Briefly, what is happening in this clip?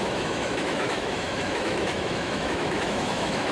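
Covered hopper cars of a freight grain train rolling past close by: the steady, loud noise of steel wheels running on the rails.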